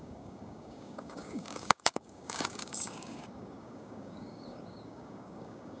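Steady open-air background noise, broken about one and a half seconds in by two sharp clicks in quick succession and a brief scuffing rustle. A small bird chirps twice, once in the middle and once near the end.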